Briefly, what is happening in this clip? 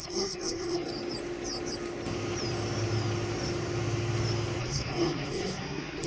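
Northern cardinal nestlings begging while a parent feeds them.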